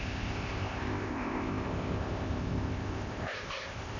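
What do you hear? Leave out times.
Heavy diesel trucks driving past on a busy road, a deep engine rumble over steady traffic noise.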